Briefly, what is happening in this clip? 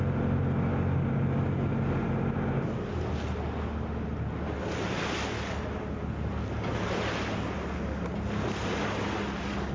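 A boat's engine droning steadily underway, with wind and water noise throughout.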